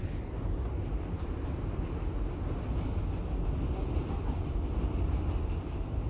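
Subway train running, heard from inside the car: a steady low rumble, with one short knock near the end.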